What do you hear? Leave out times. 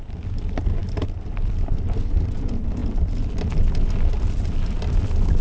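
Mountain bike ride on dry, leaf-covered dirt singletrack: wind buffets the camera microphone with a low rumble that grows louder as the bike gathers speed. Tyres crackle over leaves and twigs, and the bike clicks and rattles on the rough trail.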